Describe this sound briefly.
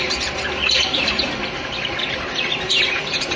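Several budgerigars chirping and chattering in short, quick, high twitters that come and go.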